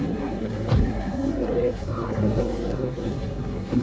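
Voices of people gathered close by, with a wavering sung or drawn-out vocal line, and a single dull thump about a second in.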